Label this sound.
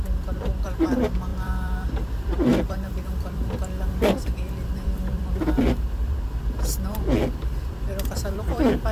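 windshield wiper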